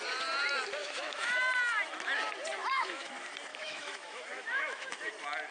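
High-pitched voices calling and shouting in short bursts across an outdoor football pitch, over a steady open-air background.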